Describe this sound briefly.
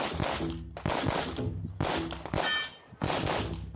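A rapid string of 9mm pistol shots from a CZ Shadow 2, about twenty in all.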